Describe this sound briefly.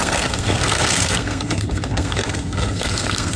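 Packing paper and plastic wrapping crinkling and rustling as they are handled, in irregular bursts.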